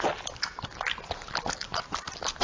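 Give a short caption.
French bulldog chewing mouthfuls of leafy greens, a dense, irregular run of smacking clicks.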